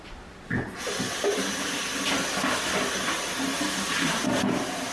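A steady hiss starts abruptly about a second in and runs on, with a few soft knocks over it.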